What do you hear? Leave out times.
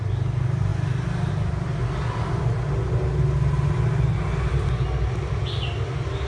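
Steady low rumble of background noise, with a few short, faint, high squeaks scattered through it.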